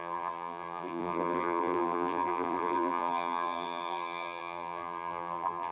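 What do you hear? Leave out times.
Scuba diver's regulator breathing underwater.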